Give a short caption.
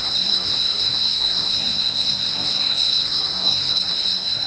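Crickets trilling steadily in a high, unbroken chorus of several pitches.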